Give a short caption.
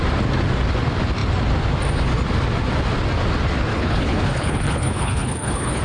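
Steady hum of road traffic: a constant low rumble and noise with no distinct events.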